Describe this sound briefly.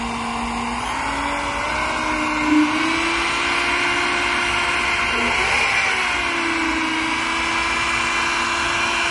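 Electric drill spinning a sanding and polishing pad against a plastic headlight lens, its motor whine rising and falling in pitch as the trigger and pressure change.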